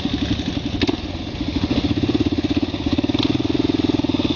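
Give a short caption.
Motorcycle engine running steadily while riding, heard from on the bike itself.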